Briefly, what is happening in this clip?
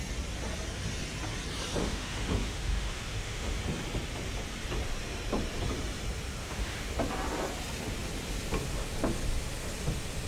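BR Standard Class 9F 2-10-0 steam locomotive No. 92214 moving slowly past tender-first, with a steady hiss of steam escaping low around its cylinders.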